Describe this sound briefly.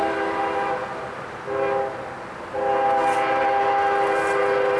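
Diesel locomotive air horn sounding the grade-crossing signal as the ES40DC-led train approaches.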